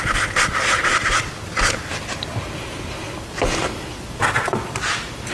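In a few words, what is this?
rag wiping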